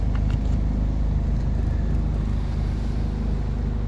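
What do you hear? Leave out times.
The Isuzu Bighorn's 2.8-litre 4JB1-T turbo-diesel idling steadily, with a few sharp clicks and knocks.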